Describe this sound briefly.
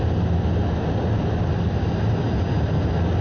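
Bombardier Dash 8 Q400's Pratt & Whitney PW150A turboprop and six-bladed propeller, droning steadily on approach, heard inside the passenger cabin beside the propeller.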